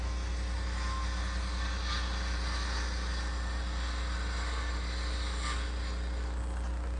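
Electric ducted-fan model jet in flight: a steady rushing fan noise over a constant low hum.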